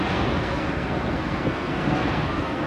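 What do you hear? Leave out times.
Steady low rumble of wind over a phone's microphone hanging from a crane hook high in the air, over the distant hum of city traffic below.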